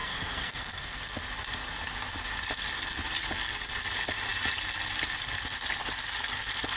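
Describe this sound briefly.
Breaded chicken feet skins deep-frying in hot oil in a pot.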